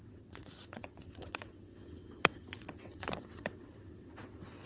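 Hands working at a cardboard advent calendar box: scattered rustling and tearing with sharp clicks, one much louder click a little before the middle.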